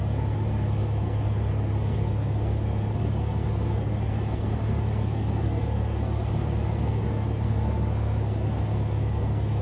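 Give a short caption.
Cessna 182's six-cylinder piston engine and propeller running steadily, heard inside the cabin as a loud, even low hum with air rushing over it.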